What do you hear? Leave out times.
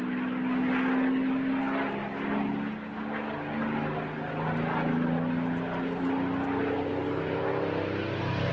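Supermarine Spitfire's V12 piston engine and propeller in a low display flypast.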